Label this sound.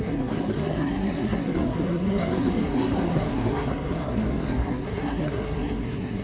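train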